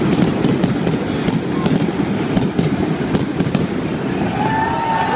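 Aerial fireworks going off: rapid sharp bangs and crackles over a continuous low rumble, thinning out in the last couple of seconds as the display ends. Near the end, rising whoops from the crowd begin.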